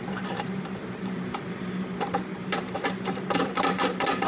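Small irregular metal clicks and ticks as a nut and washer are threaded by hand onto a mandolin's pickup output jack at the tailpiece, busier near the end. A faint steady hum runs underneath.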